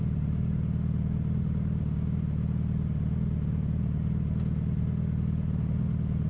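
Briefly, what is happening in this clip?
Suzuki Hayabusa's inline-four engine idling steadily.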